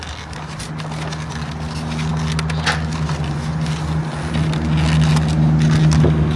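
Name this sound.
car engine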